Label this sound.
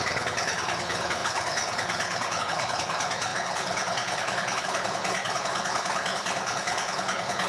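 motorcycle engine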